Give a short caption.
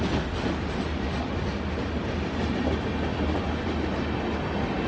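Rajdhani Express LHB passenger coaches rolling past at speed: a steady rumble and rattle of wheels on the rails with a fast clatter over the rail joints.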